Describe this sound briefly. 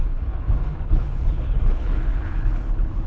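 Fiat Fiorino delivery van driving slowly in city traffic, heard from inside the cab: a steady low engine and road rumble.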